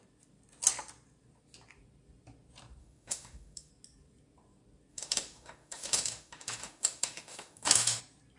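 Irregular light clicks and taps of painting tools being handled at the work table, with a busier run of taps a little past halfway and another near the end.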